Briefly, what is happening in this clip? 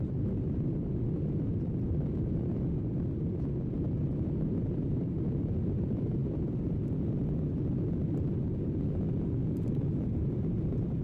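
Airliner cabin noise during the climb after takeoff: a steady, loud, low rumble of engines and airflow.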